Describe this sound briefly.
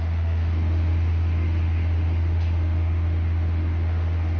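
Engine running steadily nearby.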